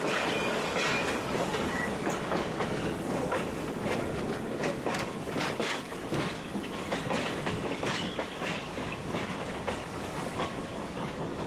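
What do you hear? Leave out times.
Passenger train cars rolling slowly past, wheels clicking and clanking over the rail joints.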